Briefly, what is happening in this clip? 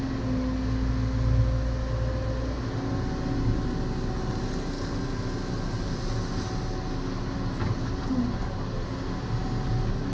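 Volvo tracked excavator's diesel engine and hydraulics working under load, heard from inside the cab as the bucket digs and the boom slews. A steady low rumble runs with a few held tones that shift in pitch as the load changes.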